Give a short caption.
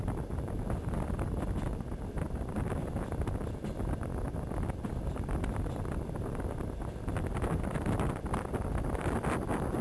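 Steady low rumble and rush of a passenger train in motion, heard from on board, with wind rushing over the microphone.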